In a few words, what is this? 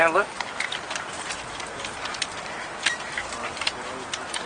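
voice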